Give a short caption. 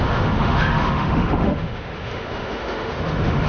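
Sunkid Butterfly shuttle coaster car rolling along its steel track.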